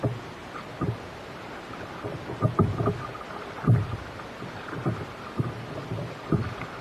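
Lake water slapping against the hull of an inflatable stand-up paddleboard as it is paddled along: dull, uneven knocks about once a second over a faint wash of water.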